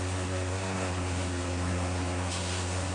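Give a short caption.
Vehicle engines running while a van is driven up a car-carrier trailer's ramp, the engine note rising and falling in long stretches as it climbs.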